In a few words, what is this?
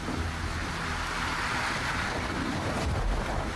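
floodwater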